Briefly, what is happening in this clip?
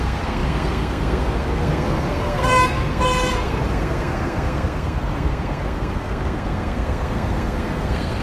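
Steady city street traffic ambience, a low rumble of passing cars and buses.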